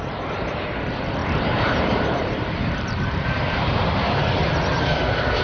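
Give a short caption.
Jet engines of twin-engine airliners on landing approach passing low.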